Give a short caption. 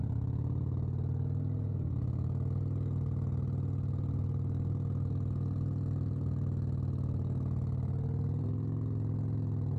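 Motorcycle engine running at low revs close to idle, with a few brief small rises and dips in engine speed as the throttle is worked during slow-speed riding.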